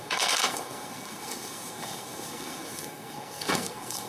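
A small metal carabiner clicking and rattling as it is unclipped from a towel, a brief burst of clicks about half a second in. After it comes faint cloth rustling and a single light knock near the end.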